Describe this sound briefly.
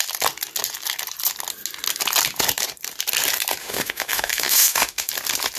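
Foil wrapper of a Panini Mosaic basketball card pack crinkling and tearing as it is ripped open by hand, in a dense run of irregular crackles.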